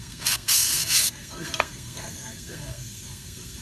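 Two quick blasts of blown air, a short one about half a second in and a longer one right after, blowing loose amalgam particles off a freshly carved amalgam filling.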